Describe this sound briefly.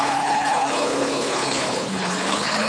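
Supercharged 5.4-litre V8 of a Ford F-150 SVT Lightning pickup revving hard during a burnout.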